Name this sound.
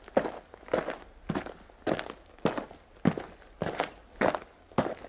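footsteps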